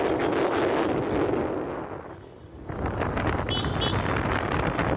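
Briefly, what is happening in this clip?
Motorcycle ride through town traffic: wind rushing over the microphone over the engine and road noise.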